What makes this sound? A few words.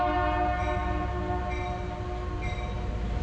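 locomotive horn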